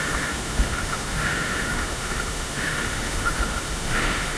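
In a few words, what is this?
water lapping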